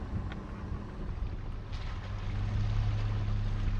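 Vehicle engine running with a steady low hum, with tyre and road noise on a wet dirt road, growing louder about two seconds in.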